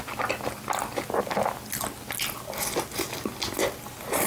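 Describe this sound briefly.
A person chewing and biting food close to the microphone: many small wet mouth clicks and crunches.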